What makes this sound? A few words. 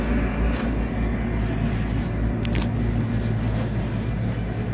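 fan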